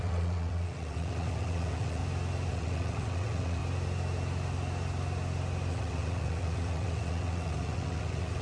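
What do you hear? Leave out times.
Taylorcraft light aircraft's piston engine and propeller droning steadily in cruise flight, heard loud from inside the small cockpit.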